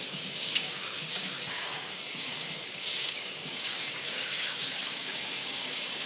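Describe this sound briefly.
Kitchen sink faucet running steadily onto wet hair and into the sink while hair is rinsed by hand.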